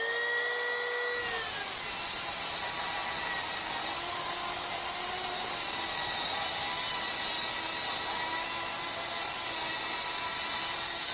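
Makita GSR02 40V XGT 10-1/4-inch rear-handle brushless circular saw spinning up with a rising whine, then cutting a long pass through a thick stack of wood sheets with a steady loud sawing noise for about ten seconds. Near the end it drops out of the cut and winds down quickly as the electric brake stops the blade.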